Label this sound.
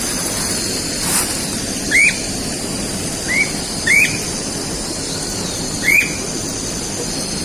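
animal chirps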